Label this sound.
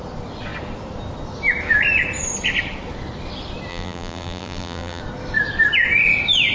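bird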